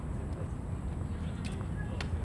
大安森林公園, 大安區 Taipei City - Night in the park
in the Park, Traffic noise
Zoom H2n MS+XY